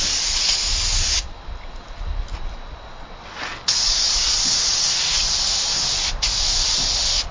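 Siphon-feed paint spray gun hissing on compressed air as it sprays epoxy paint, triggered in separate passes: one of about a second and a half at the start, then a longer one about three and a half seconds in, broken by a brief pause.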